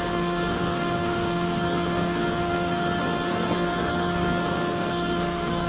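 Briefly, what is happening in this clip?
Electric motor and propeller of an F27 RC plane running at a steady speed, picked up by the onboard camera: a constant whine that holds one pitch throughout, over a rush of airflow noise.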